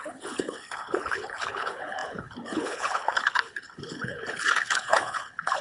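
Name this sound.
water splashing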